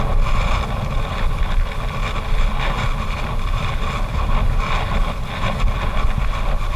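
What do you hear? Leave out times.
Wind rumbling on the microphone of a camera riding on a road bicycle, over the steady noise of the bike rolling along a tarmac road.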